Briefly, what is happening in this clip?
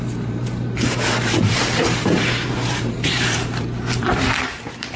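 A taped cardboard shipping box being pried open by hand: the packing tape pulling loose and the cardboard flaps scraping and crackling.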